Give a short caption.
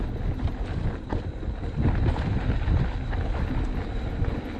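Wind rushing over the microphone with a heavy low rumble, and scattered rattles and knocks of a mountain bike ridden over rough trail.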